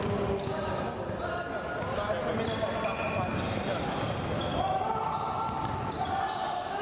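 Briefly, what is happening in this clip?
Basketball game sounds in a large gym: a ball bouncing on the hardwood court amid a steady mix of indistinct voices from players and spectators, all echoing in the hall.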